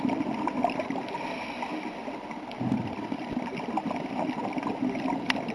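Underwater reef ambience heard through a camera's waterproof housing: a steady muffled rush with scattered faint crackles. A brief low gurgle comes about two and a half seconds in, and a sharp tick near the end.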